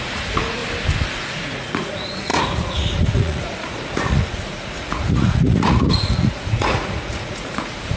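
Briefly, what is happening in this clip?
Tennis ball struck by rackets and bouncing on a hard court during a doubles rally.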